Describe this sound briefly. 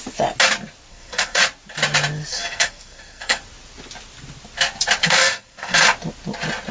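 Small metal keys and charms clinking and tapping against each other and a hard surface as they are picked through and set down, in scattered irregular clicks.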